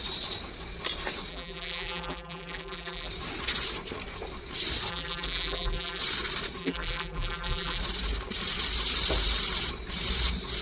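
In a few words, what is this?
colored pencil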